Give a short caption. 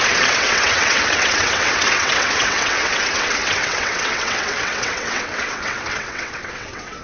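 Live audience applauding, the clapping slowly dying away.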